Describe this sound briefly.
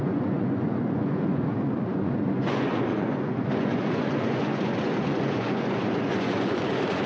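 Loud, continuous din of B-17 Flying Fortress engines in air combat.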